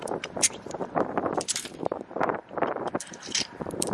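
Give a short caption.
A hand splashes and scrapes through shallow water over wet sand, with irregular small clicks as glass pebbles and stones are picked up and knock together.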